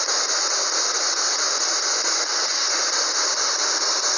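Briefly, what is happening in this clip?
Handheld P-SB11 spirit box radio sweeping through stations: a loud, steady hiss of radio static with no clear words coming through.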